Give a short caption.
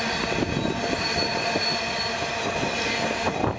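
Empty coal cars of a freight train rolling past, with a steady rumble and clatter of wheels on rail.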